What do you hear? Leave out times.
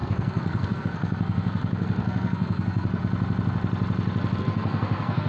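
Lifan KP230 8 hp single-cylinder four-stroke petrol engine, just started, idling with a steady, even run of firing pulses.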